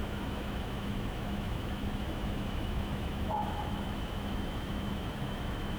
"Winter Sunny Sunday, reading book on terrace with radio in the time of COVID19": soundscape.
Chapter CLV of Ascolto il tuo cuore, città. I listen to your heart, city
Sunday January 31th 2021. Fixed position on an internal terrace at San Salvario district Turin, reading “Répertoire des effets sonores”: at the end RAI RadioTre transmits intersting contents about Radio and live concerts in the pandemic era. Almost three months of new restrictive disposition due to the epidemic of COVID19.
Start at 00:35 P.m. end at 01:38 p.m. duration of recording 01:03:22
Torino, Piemonte, Italia, 31 January 2021, ~13:00